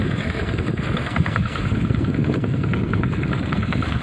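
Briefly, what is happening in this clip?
A small engine running steadily.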